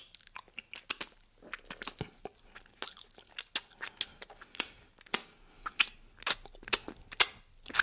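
Close-miked wet mouth sounds: irregular sharp smacks and clicks of chewing and lip-smacking, a few a second, right at a condenser microphone.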